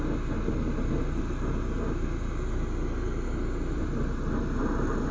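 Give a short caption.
Lampworking bench torch burning with a steady hiss.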